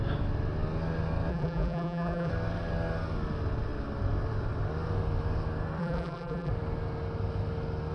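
Snowmobile engine running steadily at trail speed, heard from the rider's seat, its pitch sagging slightly a couple of times as the throttle eases.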